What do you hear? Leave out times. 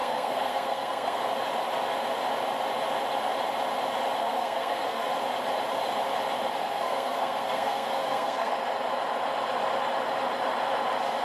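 Metal lathe running steadily, its chuck and spindle spinning with a constant whir and a steady hum-like tone.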